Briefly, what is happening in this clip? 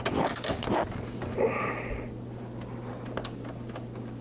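Irregular clicks and taps of a screwdriver and small screws against a PC case as a 140 mm fan is fastened at the top of the chassis.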